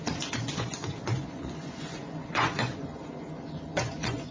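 Hands patting and pressing a buttered square of croissant dough flat on a marble countertop: a string of light taps, with one sharper knock about two and a half seconds in.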